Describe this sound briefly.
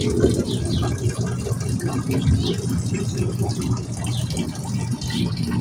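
Steady sound like running water, with many faint, short, high-pitched chirps scattered through it.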